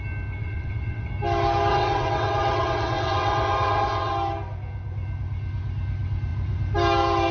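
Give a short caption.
A BNSF freight train's diesel locomotives approaching with a growing low rumble, the lead unit's air horn sounding the grade-crossing signal: long, long, short, long, the last blast running into the locomotives' passing.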